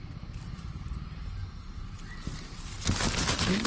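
A hooked fish flapping about in grass and leaves: a quiet rustle, then a loud burst of rustling and crackling about three seconds in.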